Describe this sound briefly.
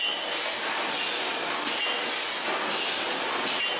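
VFS5000FS vertical form-fill-seal granule packaging machine running.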